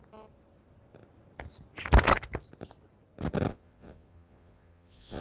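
A sheet of paper being handled: a few short rustles and clicks, the loudest cluster about two seconds in.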